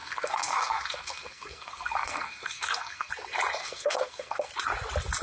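Irregular splashing and sloshing of muddy water as a water buffalo drags a wooden harrow through a flooded paddy field, its hooves and the harrow churning the mud.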